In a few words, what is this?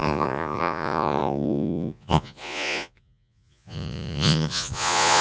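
kitten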